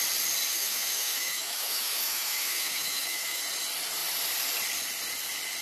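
Hand-held angle grinder's abrasive disc grinding down the hardened steel end of a hydraulic top link: a steady high hiss of metal being ground away.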